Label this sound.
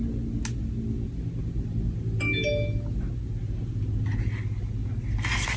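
book page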